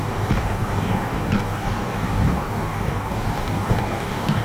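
A few scattered computer keyboard key presses, sharp single clicks, over a steady low background hum.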